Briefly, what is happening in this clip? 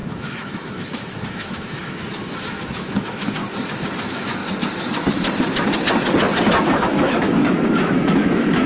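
BR Standard 4 tank engine No. 80072 and its train of goods wagons running past.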